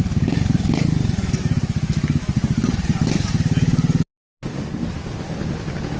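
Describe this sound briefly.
Small off-road motorcycle engine running on a muddy trail, its revs rising and falling over and over, with knocks and rattles from the bike over rough ground.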